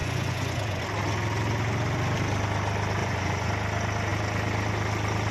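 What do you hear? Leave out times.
Diesel tractor engine running steadily while the tractor drives, heard from the driver's seat.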